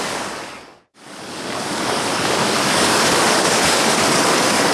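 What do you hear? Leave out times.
Ocean surf rushing and washing in, swelling and easing.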